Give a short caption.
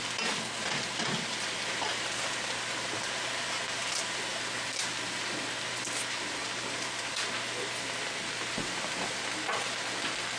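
Kale sautéing in a nonstick frying pan, a steady sizzle, as it is stirred and turned with a wooden spoon; scattered sharp taps and scrapes of the spoon against the pan throughout.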